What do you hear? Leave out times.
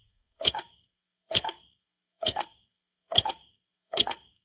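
A clock ticking steadily, the potato-powered clock working.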